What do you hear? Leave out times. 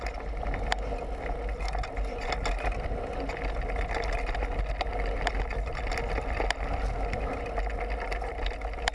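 Mountain bike riding down a dirt singletrack: wind rumbling over the action camera's microphone, tyre noise on the dirt, and the bike rattling and clicking over bumps throughout.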